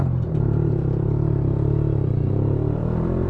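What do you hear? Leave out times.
Yamaha R15 motorcycle's single-cylinder engine running under way, its pitch dipping and rising slightly with the throttle.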